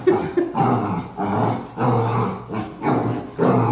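A black puppy barking and growling in short bursts, roughly two a second, at its own reflection in a mirror.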